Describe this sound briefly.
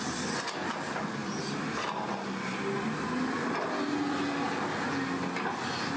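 Diesel engine of heavy earthmoving machinery running steadily under load, its pitch wavering, with a few sharp clanks.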